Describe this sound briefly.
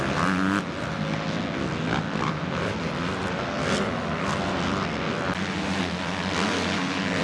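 Motocross bikes racing: a pack of dirt-bike engines revving hard and changing pitch as they shift and accelerate.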